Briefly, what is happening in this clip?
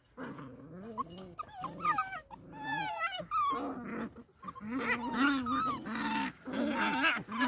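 Beagle puppies play-fighting, growling with high, wavering yelps and whines.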